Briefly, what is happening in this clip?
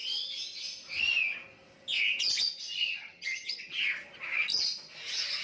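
Lovebird chirping and singing in quick runs of short, high chirps and sweeping notes.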